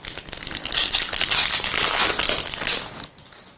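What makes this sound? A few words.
card pack wrapper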